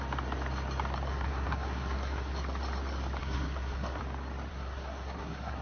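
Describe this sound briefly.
Diesel engine of a Komatsu D20A small crawler bulldozer running steadily under load as it pushes soil.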